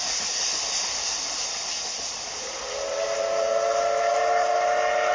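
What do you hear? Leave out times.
C12-class steam locomotive running past with a steady hiss of steam and scattered clicks from the running gear and rails.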